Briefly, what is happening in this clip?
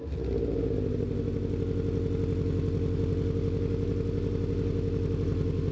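Exhaust of a 2006 Subaru STi's turbocharged 2.5-litre flat-four fitted with an unequal-length header, idling with the typical uneven boxer rumble.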